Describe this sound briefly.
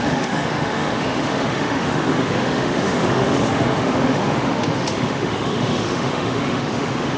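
Steady road-traffic noise.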